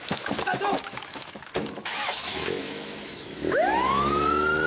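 A run of sharp clicks and knocks, then a short hiss. About three-quarters of the way through, a siren-like tone sweeps quickly upward and holds steady at a high pitch.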